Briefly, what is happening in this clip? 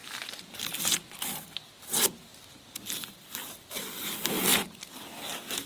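Masking tape being peeled off freshly painted truck bodywork, with masking paper and plastic sheeting pulled away and crumpled: an irregular run of tearing rips and crinkling.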